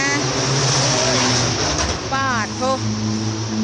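A motor vehicle running close by, with a steady low engine hum and a loud rush of noise over the first two seconds.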